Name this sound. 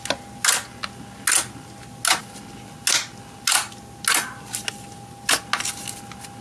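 slime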